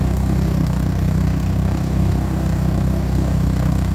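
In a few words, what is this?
log splitter engine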